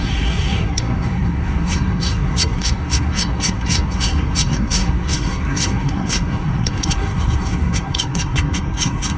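Light, irregular clicking and ticking from a used Subaru VF24 turbocharger being turned and fingered by hand, over a steady low hum. The seller judges the turbo's sound fine, with no rattle.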